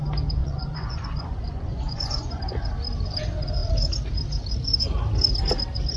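Crickets in a cricket-rearing pen chirping, a continuous high-pitched stream of rapid short pulses, with a few faint knocks.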